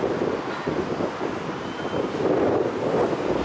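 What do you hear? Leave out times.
City street traffic noise with indistinct voices of people talking.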